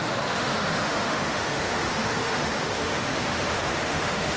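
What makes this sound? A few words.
creek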